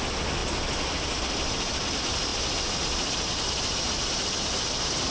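Steady outdoor ambience: an even, unbroken hiss like wind and rustling, with a higher hissing band that grows stronger about halfway through.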